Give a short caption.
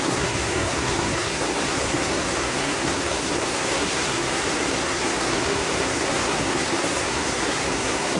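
Heavy rain pouring steadily, a continuous even hiss of downpour.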